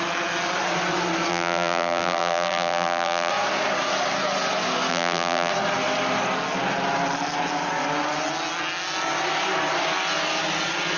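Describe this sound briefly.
A pack of compact-class race cars running together, several engines revving up and down in overlapping pitches as they go through the turns and down the straights.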